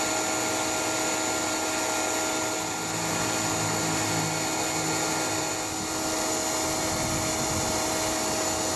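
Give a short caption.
Bee vacuum's motor running steadily, a constant whine over rushing air.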